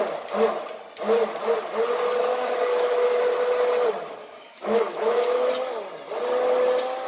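Handheld immersion blender pureeing a pot of braised oxtail sauce with its vegetables. The motor is pulsed in a few short bursts, then runs steadily, stops briefly a little past three and a half seconds in and starts again.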